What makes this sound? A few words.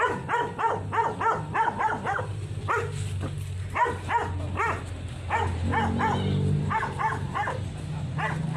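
dog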